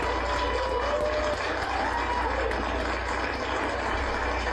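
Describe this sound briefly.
TV courtroom studio audience applauding steadily.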